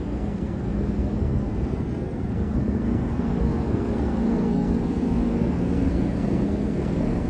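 Miami Metromover's rubber-tyred people-mover car running along its guideway: a steady rolling rumble with a low, even motor hum.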